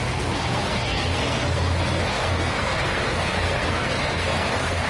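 Shallow creek running over rocks: a steady wash of water noise, with a low rumble that comes and goes underneath.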